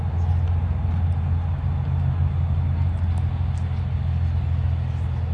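Steady low hum of an idling engine, with faint light ticks over it.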